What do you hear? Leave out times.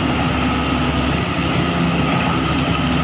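Doosan 140W wheeled excavator's diesel engine running steadily as it digs gravel.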